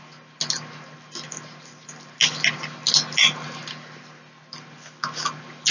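Knife and fork clicking and scraping on a plate as a pork steak is cut, in irregular sharp strokes, loudest about two to three seconds in. Close-miked mouth and chewing sounds follow near the end as a forkful is eaten.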